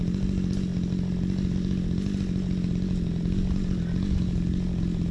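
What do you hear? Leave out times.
Two-stroke chainsaw cutting at the base of a tree trunk.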